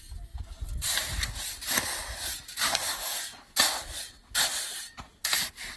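Long-handled metal shovel scraping and pushing through fine gravel, in a series of rasping strokes roughly one a second.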